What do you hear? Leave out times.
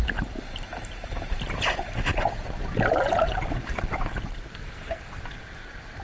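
Underwater sound heard through a camera's waterproof housing: water gurgling and bubbling, with irregular clicks and short pitch glides scattered through it.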